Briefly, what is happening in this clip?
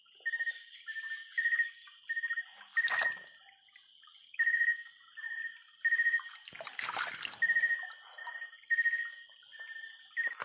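Night chorus by a river.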